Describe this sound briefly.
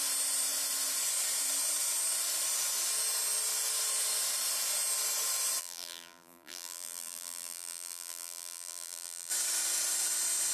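Electric hand mixer running with its beaters in a bowl, beating chocolate instant pudding mix into milk.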